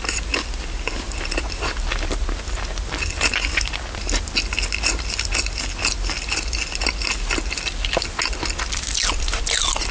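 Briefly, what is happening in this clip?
Close-miked chewing and biting of soft rice-flour cake with a cream topping: a steady run of wet mouth clicks and smacks. A steady low hum sits underneath.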